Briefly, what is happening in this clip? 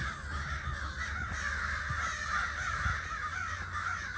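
A flock of crows cawing loudly and nonstop, many calls overlapping.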